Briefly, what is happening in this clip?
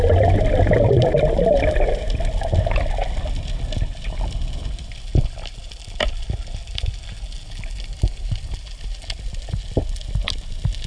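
Water gurgling and sloshing around a freediver's camera, in two spells.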